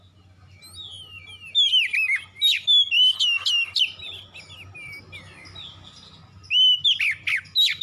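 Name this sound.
magpie-robin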